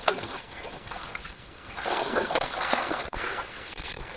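A paddle splashing and dipping in the water of a small boat being rowed, with a bigger splash about two seconds in and a sharp knock a little after three seconds.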